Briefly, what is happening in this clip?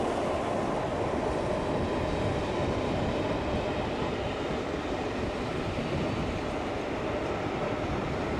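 Passenger train of coaches rolling past behind steam locomotives.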